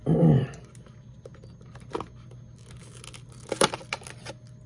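Shiny foil-style popcorn bag crinkling as it is handled at its gathered top, with scattered sharp crackles, the loudest near four seconds in. A short hummed voice sound comes right at the start.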